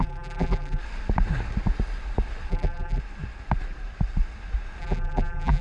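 Whitewater rapids rushing steadily around an inflatable raft, with a low rumble and many irregular sharp splashes and knocks as paddles dig into the water and waves slap the raft.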